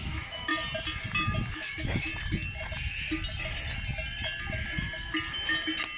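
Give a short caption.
Several cowbells clanking and ringing unevenly on cows walking ahead along a track.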